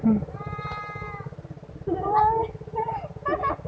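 Children's voices: one long held call about half a second in, then quick chatter from about two seconds in, over a low steady hum.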